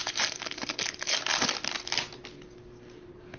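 Foil trading-card pack wrapper being torn open and crinkled by hand, a dense run of crackling that stops about two seconds in.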